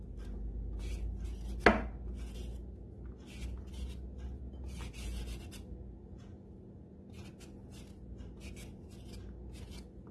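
Small knife shaving thin pieces off a raw carrot held in the hand, a run of short scraping strokes with a pause in the middle, and one sharp knock about one and a half seconds in.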